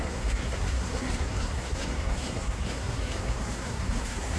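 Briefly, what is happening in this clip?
Wind rumbling on the phone's microphone while riding along a bike path outdoors, an even noise that flutters in level.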